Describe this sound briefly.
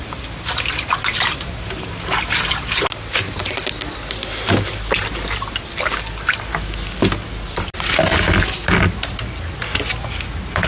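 Kitchen preparation sounds: scattered small knocks and handling as fresh herbs are stripped and sorted.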